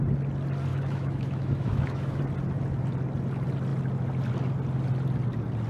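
Steady rush of river water flowing around a wading angler, under a steady low hum.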